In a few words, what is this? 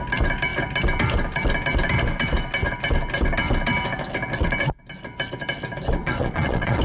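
ratchet wrench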